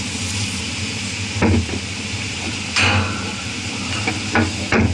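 Aerosol spray can with a straw nozzle spritzing the rusted hub and shaft of a cooling-tower motor pulley in several short hissing bursts, the last three in quick succession near the end, over a steady low hum.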